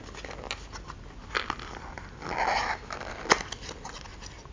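Small cardboard box being handled and opened: a few light clicks and taps, a scraping rub of card on card a little after two seconds in, and one sharp click about three and a half seconds in.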